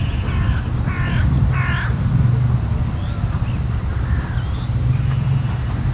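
A crow cawing three times in quick succession in the first two seconds, with a few fainter bird chirps later, over a steady low rumble.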